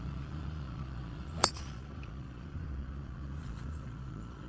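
A driver striking a teed golf ball: one sharp, loud crack about one and a half seconds in. A steady low rumble of wind on the microphone runs underneath.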